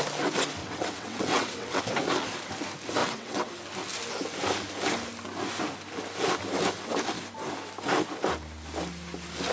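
Gloved hands rubbing and squeezing salt into bunches of Aso takana (mustard greens) on a wooden board, salting them for pickling. Rhythmic rustling strokes of leaves and stalks, about two or three a second.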